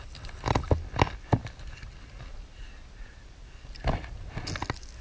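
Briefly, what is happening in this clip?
Close handling noise from a netted brown trout in a wooden-framed landing net.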